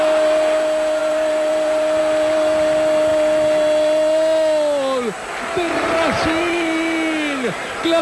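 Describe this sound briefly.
An Argentine football commentator's drawn-out goal call.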